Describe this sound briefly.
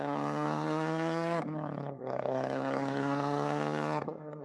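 Mazdaspeed 6's turbocharged 2.3-litre four-cylinder running loud through a catless downpipe and a resonator-only single-exit exhaust.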